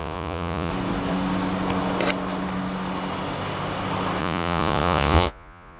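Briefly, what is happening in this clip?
Road traffic noise: a motor vehicle running and growing louder as it approaches.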